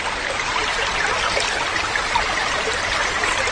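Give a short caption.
Steady sound of running water, like a flowing stream.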